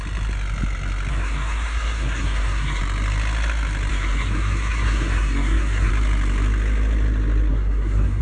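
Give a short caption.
A car engine running steadily at idle.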